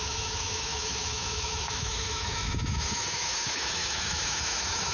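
The lit burner of a 1922 Stanley Steamer running with a steady rushing hiss. A brief low thump about three seconds in.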